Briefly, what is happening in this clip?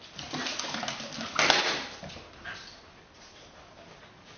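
Corgi puppy and adult corgi play-fighting: clicking claws and scuffling, with short dog vocal sounds.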